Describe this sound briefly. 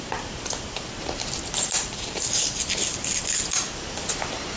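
Fingernails picking and scratching at paper security-seal stickers on a cardboard box, peeling and tearing them off in short rasps, with scattered sharp clicks and taps against the cardboard.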